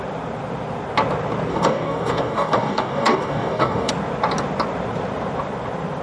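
Small metal clicks and taps of a spanner on a gas stove burner jet as it is screwed back in and tightened. The ticks are irregular, start about a second in, and the loudest comes about three seconds in.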